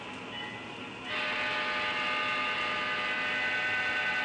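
HO-scale DCC sound-equipped diesel locomotive sounding its horn: one long blast of several tones together, starting about a second in and cutting off near the end, over the steady running sound of the model locomotives.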